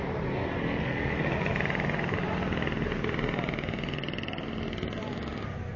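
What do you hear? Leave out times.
Busy city street ambience: traffic running by under indistinct background voices.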